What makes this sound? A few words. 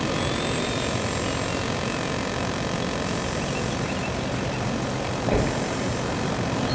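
background noise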